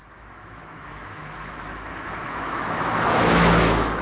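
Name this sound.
traffic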